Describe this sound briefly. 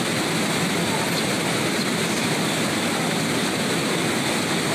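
Steady rushing of a rain-swollen mountain stream, with a few faint bird chirps now and then.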